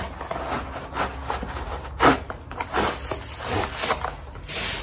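Rustling and scraping of packaging as a hair straightener in a plastic protective sleeve is slid out of its cardboard box, with sharper scrapes about two and three seconds in.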